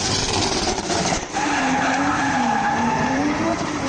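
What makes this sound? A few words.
drift car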